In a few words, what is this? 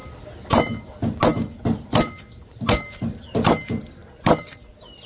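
chopping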